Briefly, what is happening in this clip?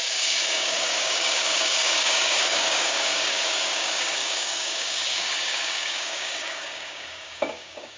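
Cubed chicken frying in olive oil in a stainless steel skillet, a steady sizzle with a few light knocks.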